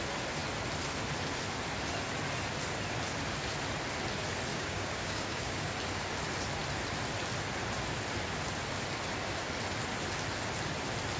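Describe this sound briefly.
Heavy rain pouring down steadily, an even hiss of rain on leaves, the ground and roofs.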